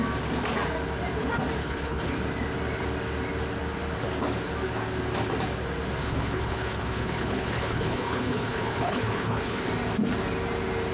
Büchenbach, Erlangen, Deutschland - street works - laying fibre optic calbes
Some soundclips i recorded the last days. I combined them to one bigger part with little breaks.
There are different sounds of road works while laying fiber optic cables into the ground. (sawing machine, little earth mover, drilling etc.)
Deutschland, European Union, 4 June